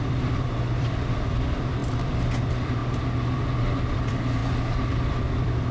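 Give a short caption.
Steady low hum of kitchen ventilation or equipment running, with a few light clicks of utensils.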